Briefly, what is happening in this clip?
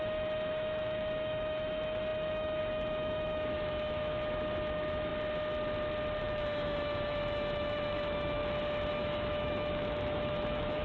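Electric power system of a foam RC F-18 jet, running on a 4S battery, whining steadily in flight over a rush of air noise, heard from a camera on the airframe.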